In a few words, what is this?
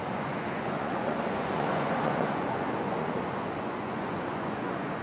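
traffic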